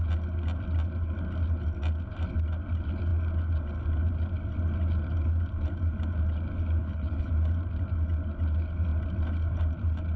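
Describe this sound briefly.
Steady wind rumble on a bike-mounted GoPro's microphone, with the mountain bike rolling along tarmac at race pace.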